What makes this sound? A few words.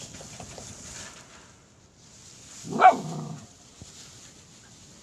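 dog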